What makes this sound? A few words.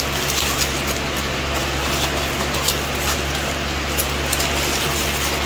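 paper and plastic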